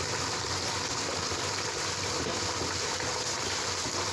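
Meat cooking in oil in a steel pot, with a steady low sizzle and a few faint crackles.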